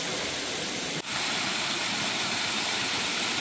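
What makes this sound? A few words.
waterfall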